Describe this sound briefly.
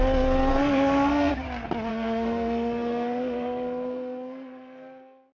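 A race car engine held at high, steady revs.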